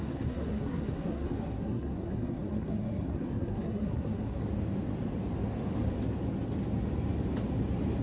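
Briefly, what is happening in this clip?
Mercedes-Benz bus driving at steady speed, heard from the driver's seat: a continuous low engine and road rumble, with a few light clicks and rattles scattered through it.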